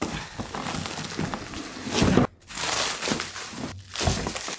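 Bubble wrap and plastic packaging being pulled and torn by hand, crinkling and crackling in three stretches with short pauses between them.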